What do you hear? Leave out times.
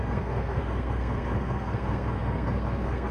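Isuzu 4JJ1 four-cylinder common-rail diesel engine idling steadily. The engine has a stored fuel rail pressure sensor circuit fault (P0190).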